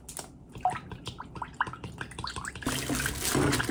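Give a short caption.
A pot of hot water poured out into a plastic colander in a sink to drain boiled udon noodles.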